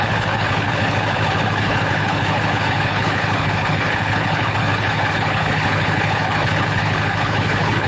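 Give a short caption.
Ford Excursion's 7.3 L Powerstroke turbo-diesel V8 cold-started.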